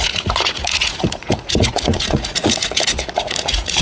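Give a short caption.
Two dogs eating dry kibble from wooden bowls: steady crunching and chewing, with rapid clicks of teeth and kibble against the bowls, picked up by a close microphone.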